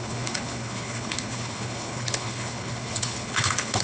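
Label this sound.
computer keyboard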